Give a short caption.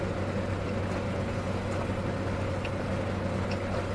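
Steady hum heard inside a parked car's cabin, with the engine idling and the air conditioning running.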